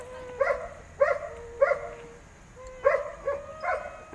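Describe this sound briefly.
An animal barking repeatedly.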